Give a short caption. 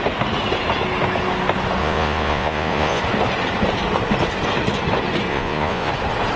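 Wabash 1189, an EMD F7A diesel locomotive, passes close by with its engine running. Its train of passenger cars follows, wheels clicking over the rail joints and squealing.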